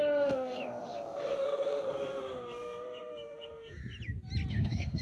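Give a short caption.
Camels calling in long, drawn-out bleating moans.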